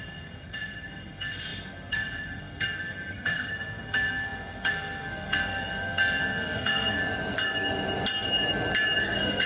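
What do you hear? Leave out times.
Freight train with KCS SD70ACe and ES44AC diesel locomotives approaching and passing.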